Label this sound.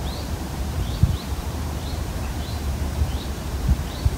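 crow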